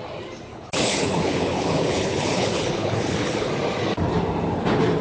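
A London Underground 1992-stock tube train running along the platform. It starts suddenly about a second in as a loud, steady rumble and clatter of wheels on rail.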